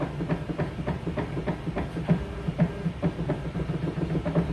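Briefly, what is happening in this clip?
Vivicon fundus camera running its automatic alignment and focus sequence.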